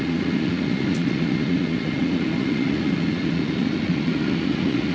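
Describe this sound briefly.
Steady roar of a Pratt & Whitney-powered Boeing 777's engines and airflow heard inside the cabin, low and heavy, with a faint high whine.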